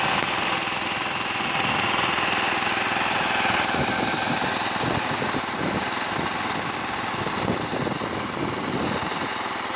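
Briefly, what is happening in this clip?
VST Shakti 130 DI power tiller's single-cylinder diesel engine running steadily under load while its rotary tines churn the soil.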